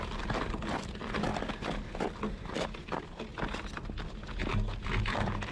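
Studded fat-bike tyre crunching over crusty snow: a rapid, irregular run of crunches and crackles.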